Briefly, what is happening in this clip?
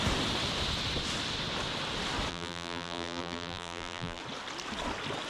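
Whitewater river rapids rushing.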